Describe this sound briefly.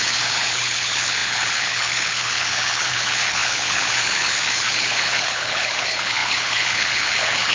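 Battery-powered Trackmaster toy train running steadily on its track, its small electric motor giving a constant hum under a continuous rattle.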